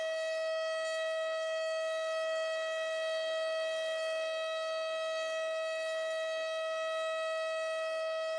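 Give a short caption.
Federal Signal STH 10B outdoor warning siren sounding its steady Alert signal.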